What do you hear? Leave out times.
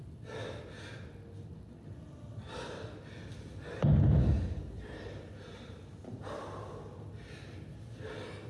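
A man breathing hard.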